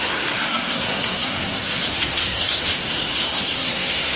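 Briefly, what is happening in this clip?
A battery-powered Plarail toy train runs around its plastic track, its small motor running and its wheels rattling over the track joints.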